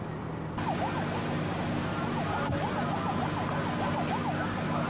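Emergency vehicle siren yelping in fast, repeated rising-and-falling sweeps, starting about a second in, over a steady low engine hum. A single sharp knock comes near the middle.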